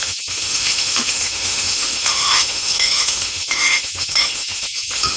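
Sliced onions sizzling as they drop into hot oil in a metal kadai, a steady frying hiss. A few sharp clicks against the pan stand out, about halfway through and near the end.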